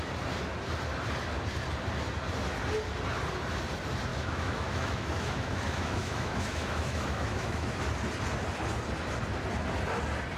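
A loaded grain train of covered hopper cars rolls past: a steady rumble of steel wheels on rail with faint, repeated clicks.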